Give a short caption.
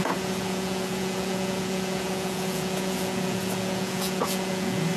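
Pneumatic brad nailer firing brads into wooden strips: about fifteen sharp shots at irregular intervals, sometimes two in quick succession, over a steady low machine hum.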